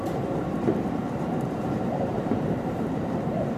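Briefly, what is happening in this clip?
Hanshin electric train running at speed, heard from just behind the driver's cab: a steady rumble of running noise with a faint steady tone and scattered clicks.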